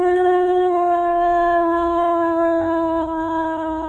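A woman's long, drawn-out mock wail of dismay, one held note whose pitch sags slightly.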